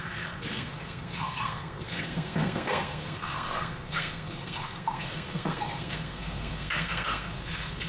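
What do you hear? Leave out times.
Kitchen faucet running into a stainless steel sink while drinking glasses are rinsed under it, with a few sharp clinks of glass.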